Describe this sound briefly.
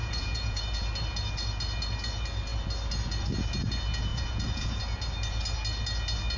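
Locomotive air horn of an approaching train sounding the grade-crossing signal: two long blasts, a short one.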